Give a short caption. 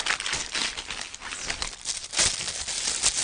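Plastic packaging crinkling and rustling continuously as a squishy toy is unwrapped from its bag.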